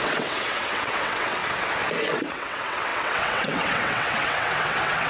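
Chopped onion leaves and potatoes sizzling and steaming in a large metal kadai, a steady hiss, while a metal spatula stirs them with a few sharp scrapes and knocks against the pan.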